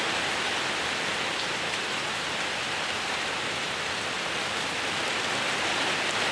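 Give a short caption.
Fine rain pattering on a roof and on garden leaves.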